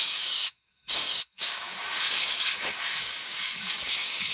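Compressed shop air blowing from a blow gun to clear dirt and debris off the top of the fuel tank around the fuel tank pressure sensor: a loud hiss that breaks off twice briefly in its first second and a half, then runs on steadily.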